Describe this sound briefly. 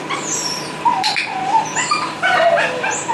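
A white Spitz puppy making repeated short, high-pitched cries while it plays, with high bird chirps and small clicks around it.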